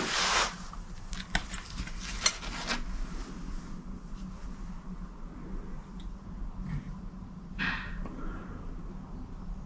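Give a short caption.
Handling noise from a 12-gauge over-and-under shotgun being lifted off its fabric gun slip and turned over.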